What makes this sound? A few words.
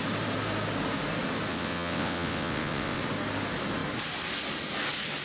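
CNC router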